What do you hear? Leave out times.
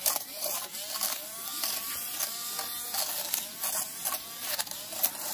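Small DC motor spinning plastic fan blades, whining and rattling as the blades chop through grass and weeds. Its pitch dips and recovers over and over as the blades bite, with many sharp ticks of blades striking stems.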